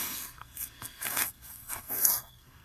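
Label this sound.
RC car motor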